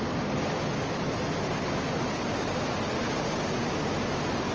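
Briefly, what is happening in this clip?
Poultry processing machinery running with a steady rushing of water, and a low machine hum underneath.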